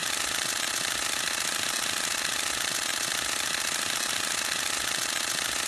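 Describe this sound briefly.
Canon EOS-1D X Mark II DSLR firing a continuous high-speed burst.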